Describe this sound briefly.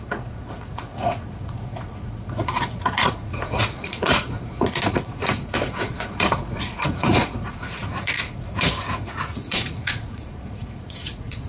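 Dried-out, crusty rubber seal being pried and torn out of a 1951 Chevrolet vent window's metal frame. Scattered scrapes, clicks and small metal clinks.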